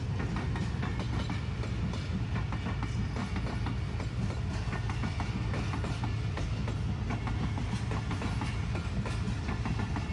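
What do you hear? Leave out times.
Railway coaches and wagons of a relief train rolling past on the next track, their wheels clacking over the rail joints. Underneath is a steady low diesel engine rumble.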